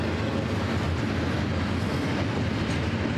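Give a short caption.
BNSF double-stack intermodal freight train rolling past, its loaded well cars making a steady rumble of wheels on rail with scattered clicks and clanks.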